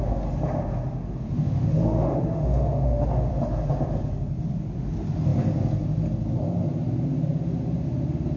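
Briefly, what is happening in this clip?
Subaru exhaust droning as the car drives, its note swelling a few times under throttle and echoing off the concrete of a parking garage.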